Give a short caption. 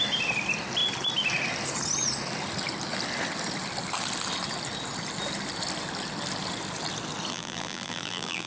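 Shallow ornamental garden stream trickling and running steadily over stones and pebbles, with birds chirping and singing at intervals throughout.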